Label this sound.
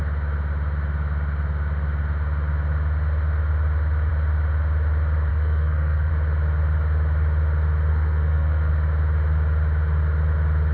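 airplane engine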